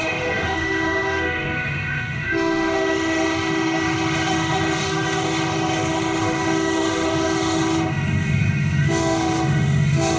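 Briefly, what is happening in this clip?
Diesel locomotive's air horn sounding a long blast, a short one and a long one at a grade crossing, its chord dropping in pitch as the locomotive passes.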